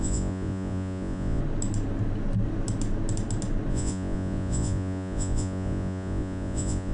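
Computer mouse clicking, each click a quick press-and-release pair, about a dozen at irregular intervals with a quick run in the middle, over a low steady hum. A soft low thud about two and a half seconds in.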